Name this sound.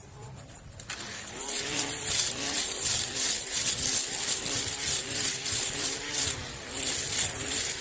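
grass trimmer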